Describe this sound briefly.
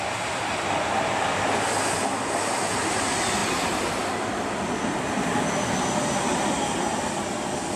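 Electric train running into a station, its wheels and motors making a continuous rushing rumble.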